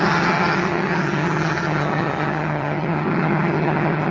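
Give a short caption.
A pack of Mini Stock race cars' four-cylinder engines running at racing speed, several at once, their pitch rising and falling again and again as the cars lift for the turns, accelerate down the straights and pass by.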